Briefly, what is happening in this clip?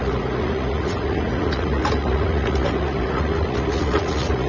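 A person chewing and eating by hand, with scattered small wet clicks and smacks of mouth and fingers over a steady low room hum.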